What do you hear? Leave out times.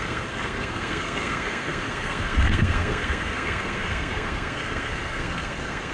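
Stream water rushing and splashing over a shallow riffle around a drifting kayak, steady throughout.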